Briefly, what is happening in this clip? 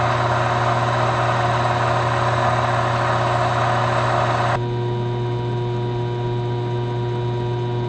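Small benchtop metal lathe motor running with a steady hum, spinning a leather cue tip. A few short scratchy sandpaper strokes come first.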